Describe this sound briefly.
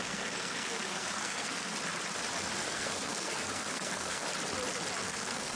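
Water from a public fountain's spouts pouring and splashing into its basin, a steady, even trickling rush.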